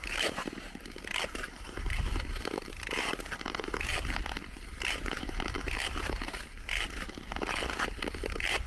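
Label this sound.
ice skates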